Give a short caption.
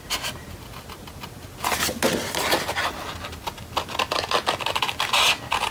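Cardstock being handled and worked at a craft table.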